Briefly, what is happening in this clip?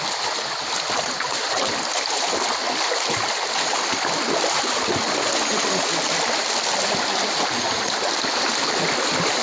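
Shallow stream rushing over rocks, a steady rush of water with a few small splashes.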